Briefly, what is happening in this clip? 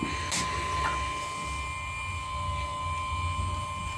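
A handful of sharp clicks and taps as small tools and an iPhone are set down and handled on a hard workbench, over a steady faint high-pitched electrical tone.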